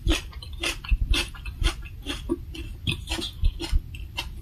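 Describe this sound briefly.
Close-miked chewing and mouth noises of someone eating rice and fried pork belly by hand, a steady run of small wet clicks and smacks.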